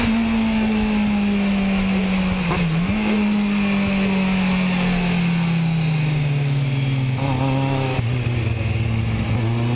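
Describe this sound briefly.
Kawasaki Z1000 motorcycle's inline-four engine at track pace, heard from onboard, its revs rising and falling as the rider accelerates, shifts and brakes for corners.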